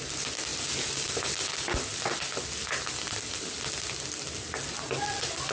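Onions and fresh curry leaves frying in hot oil: a steady sizzle full of sharp crackles and pops, growing louder about half a second in as the leaves hit the oil.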